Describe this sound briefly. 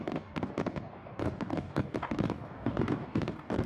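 Aerial fireworks display.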